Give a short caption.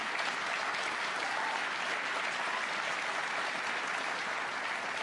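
Audience applauding loudly in response to a speech line.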